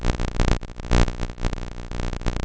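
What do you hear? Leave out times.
Irregular handling noise: fabric rustling and soft low bumps as a quilted cloth is moved about on a machine-embroidery hat clamp.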